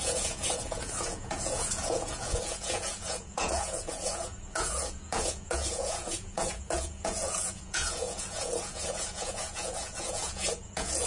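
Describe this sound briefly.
Metal spoon stirring and scraping thick, reduced milk in a stainless steel pan, with irregular clinks and scrapes against the pan.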